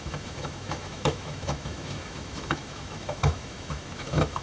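Sharp clicks and taps of thin laser-cut wooden model-kit pieces being handled and fitted together, a few at irregular intervals, the loudest about a second in and another about three and a half seconds in.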